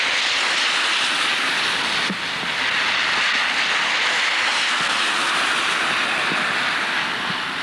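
Car tyres hissing on a wet, slushy road: a steady, even hiss with a few faint clicks.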